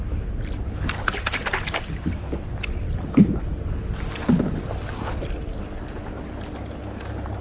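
Kayak being paddled: paddle strokes splashing, with two dull knocks around the middle, over a steady low wind rumble on the microphone.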